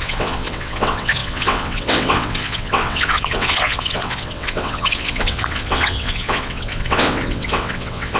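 Hands swishing and rinsing pumpkin stems and leaves in a plastic basin of water: irregular splashes and drips.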